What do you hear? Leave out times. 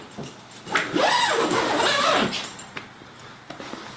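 Two high-pitched, wavering whines.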